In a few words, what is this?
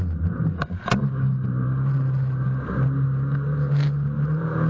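boat motor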